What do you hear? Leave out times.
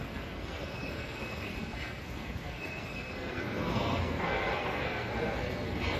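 Small wheeled roller bags rolling over a hard tiled floor.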